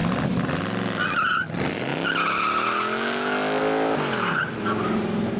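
1966 Ford 7-Litre's R-code dual-quad 427 V8 revving in a burnout, its pitch climbing from about two seconds in. The rear tires squeal on and off as they spin.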